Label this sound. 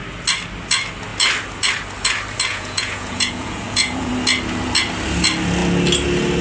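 hand tools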